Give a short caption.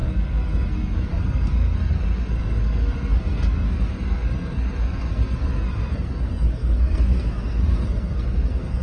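Cabin noise of a jet airliner taxiing after landing, heard from inside the cabin: a steady low rumble with a noisy hiss above it.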